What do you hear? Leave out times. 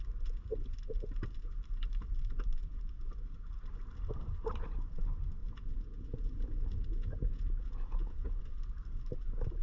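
Underwater sound picked up through an action camera's housing: a steady low rumble of moving water with scattered crackling clicks from the reef.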